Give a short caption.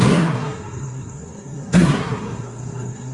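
A morgue door slamming shut again and again on its own.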